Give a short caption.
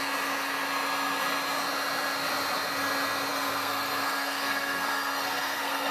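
Electric heat gun running steadily: fan motor hum and a high whine over rushing air as it blows hot air onto a plastic end cap to soften it.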